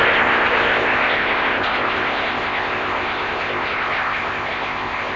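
Large audience applauding, a dense steady clapping that swells up just before and holds evenly throughout.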